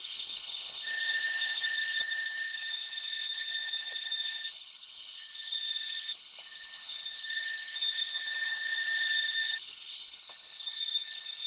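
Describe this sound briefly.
Compact electric trim router running at high speed as it routes the edges of a wooden nightstand, a steady high-pitched whine that rises and dips a little with the cut.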